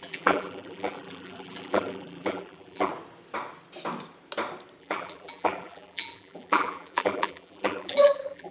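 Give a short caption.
A metal spoon and fork clinking and scraping against a ceramic plate as a noodle dish is stirred and mixed, in many quick, irregular knocks.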